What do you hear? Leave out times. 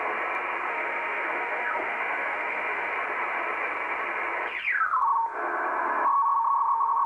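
Icom IC-R8500 communications receiver tuned in upper sideband across the 13 MHz utility signals, giving steady static hiss.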